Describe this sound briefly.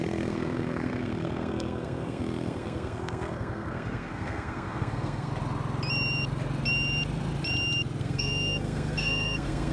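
Motorcycle engine running while riding at road speed.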